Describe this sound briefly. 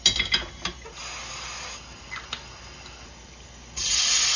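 Shrimp stir-frying in a frying pan, sizzling steadily while wooden chopsticks stir and click against the pan as they brown.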